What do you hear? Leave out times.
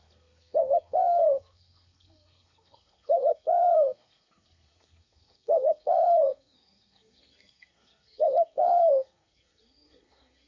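Spotted dove cooing close to the microphone.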